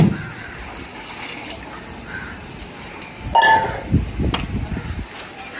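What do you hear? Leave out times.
Metal kitchen utensils clinking.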